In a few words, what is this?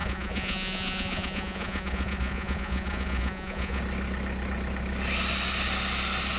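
angle grinder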